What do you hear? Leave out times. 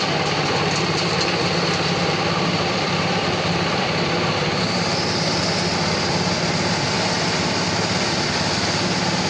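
Small engine-driven corn threshing machine running while shelling maize cobs.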